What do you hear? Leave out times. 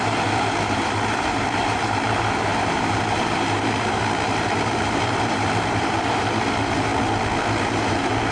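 ATR 42-500 turboprop's twin Pratt & Whitney PW127 engines and propellers running steadily at low power while the airliner taxis, a constant propeller drone with no rise in power.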